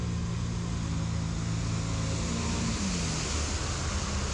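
Side-by-side UTV engine running under load as it ploughs through a muddy water hole, its note dropping about two and a half seconds in, with the splash and spray of mud and water growing toward the end.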